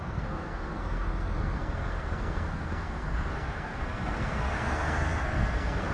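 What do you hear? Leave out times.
Street traffic: cars driving past with a steady tyre and engine hum and a low rumble, swelling as a car passes close.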